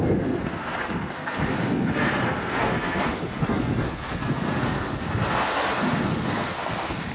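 Wind buffeting the camera microphone while skiing downhill, with the hiss of skis sliding over the snow swelling and fading every second or two with the turns.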